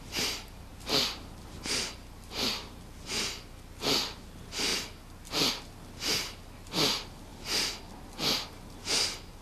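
A woman breathing sharply and strongly through the nose in a fast, even rhythm, about four breaths every three seconds, one breath with each turn of a standing side-to-side spinal twist in Kundalini yoga.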